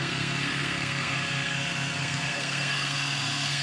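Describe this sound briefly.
Four-wheeler ATV engine running steadily.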